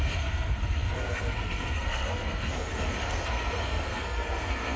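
Jet engines of a Boeing 777-200 airliner during its landing rollout, a loud steady rumble.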